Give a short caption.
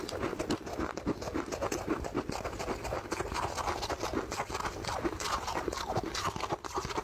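A person biting and chewing chunks of frozen ice, with continuous close crunching and crackling.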